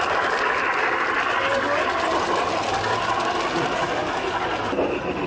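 G gauge garden-railway train running past, a steady fast mechanical rattle of its wheels and drive on the track. The higher part of the rattle drops away near the end.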